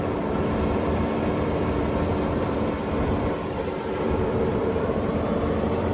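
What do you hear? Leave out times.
Kubota ZR6130 rice combine harvester's diesel engine and drives running steadily, with several held tones over a low hum.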